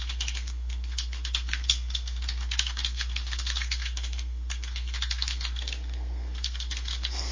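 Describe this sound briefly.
Typing on a computer keyboard.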